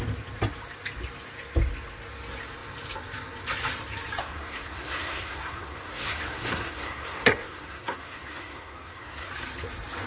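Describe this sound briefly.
Kitchen tap running into a sink while dishes are washed by hand, a steady water hiss with frequent clinks and knocks of cups, a glass and bowls being handled and set down.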